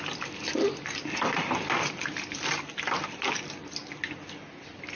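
Water trickling from a plastic bottle onto soaked tamarind pulp in a steel strainer, with wet squishing as the pulp is pressed through by hand and a few irregular sharp clicks and taps against the steel.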